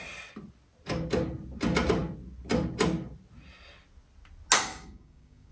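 Rotary switches and knobs on a Neuberger valve tester being turned by hand, clicking through their positions while it is set up to test an EF804 pentode. A short rustle comes first, then a run of clicks, and one sharp, loudest click about four and a half seconds in.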